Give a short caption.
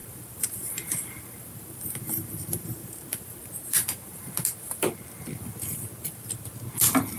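Plastic Technic-style building pieces being handled and pressed together: light scattered clicks and rattles.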